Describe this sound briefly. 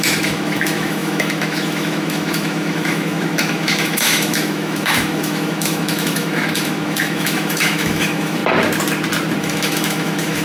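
Scattered sharp plastic clicks and knocks as the black plastic housing of a Nespresso coffee machine is handled and its side panel opened.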